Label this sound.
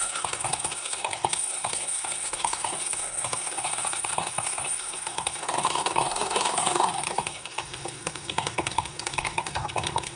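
relays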